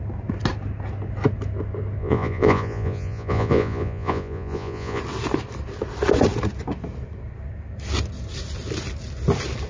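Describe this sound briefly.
Hands handling a cardboard box and a thin plastic bag: scattered taps, knocks and scrapes of cardboard.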